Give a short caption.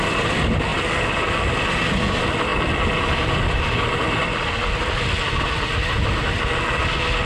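KTM SX-E 3 electric minibike ridden over a dirt trail: a faint steady high electric-motor whine under wind buffeting on the microphone, with frequent knocks and rattles as the bike goes over rough ground.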